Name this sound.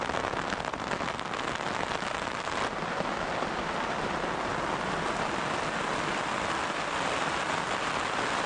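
rain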